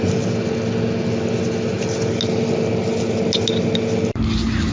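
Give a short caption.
Soft wet brushing of a silicone pastry brush spreading egg wash over rolled dough, over a steady low hum.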